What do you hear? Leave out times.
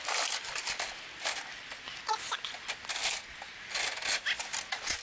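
Homemade motorized wagon scooter rolling up close.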